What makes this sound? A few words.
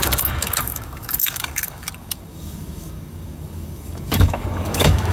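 car keys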